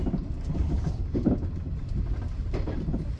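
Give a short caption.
Running noise of a JR 381-series limited express electric train heard from inside its cab: a steady low rumble of wheels on rail.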